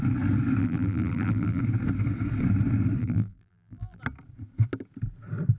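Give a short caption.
Dog sled running over packed snow: the runners scrape and hiss while the sled frame knocks and rattles.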